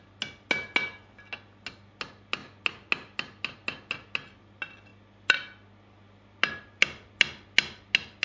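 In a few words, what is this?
hammer on anvil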